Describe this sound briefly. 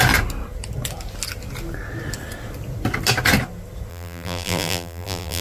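Scattered clicks and light knocks of small objects being handled.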